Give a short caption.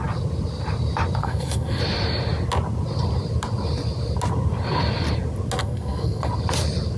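Marker writing on a paper sheet: faint scratchy strokes as letters and numbers are traced, with scattered small clicks.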